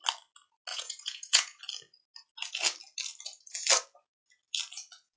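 Foil wrapper of a 1990–91 SkyBox basketball card pack crinkling and tearing as it is worked open by hand, in a run of irregular crackles.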